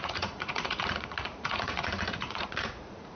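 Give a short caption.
Typing on an ikbc C87 mechanical keyboard with unlubed brown tactile switches and PBT keycaps: dense runs of key clacks in bursts, broken by brief pauses.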